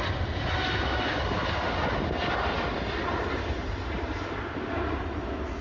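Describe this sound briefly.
Air Canada Boeing 777's twin GE90 jet engines at takeoff thrust as it lifts off and climbs out.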